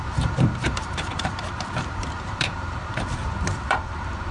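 A few dull thuds and a click as a 30-amp shore power plug is worked out of an RV's inlet, then about three and a half seconds in one sharp click, the loudest sound: the WFCO T30 automatic transfer switch's relay switching over from lost shore power to the power bank.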